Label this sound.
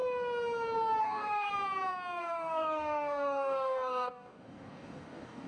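police siren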